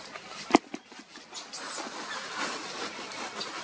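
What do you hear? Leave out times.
Dry leaf litter rustling and crackling as long-tailed macaques shift about on the forest floor.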